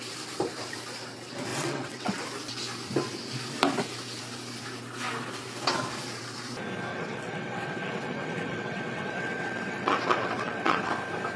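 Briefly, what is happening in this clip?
Kitchen utensils clinking, tapping and scraping against a stainless steel bowl and a pan as a thick egg cream is strained through a mesh sieve and scraped out with a silicone spatula. Scattered sharp clicks throughout.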